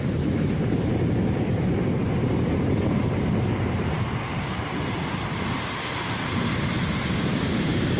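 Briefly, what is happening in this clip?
Wind buffeting the microphone in a steady low rumble, over the hiss of ocean surf washing up the beach.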